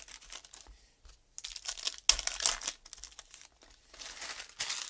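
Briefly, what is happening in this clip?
2016 Panini Select football card-pack wrappers being torn open and crinkled by hand.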